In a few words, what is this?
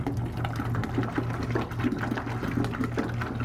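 pouring water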